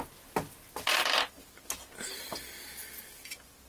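Short copper boiler tubes clinking and rattling against each other as they are handled, loudest about a second in, then about a second of ringing metallic scrape as a tube is worked into a hole in the copper firebox tube.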